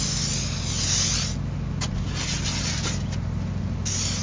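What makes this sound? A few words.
spray can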